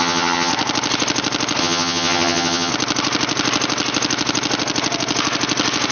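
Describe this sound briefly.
Planet Eclipse GSL electropneumatic paintball marker firing a fast, even string of shots.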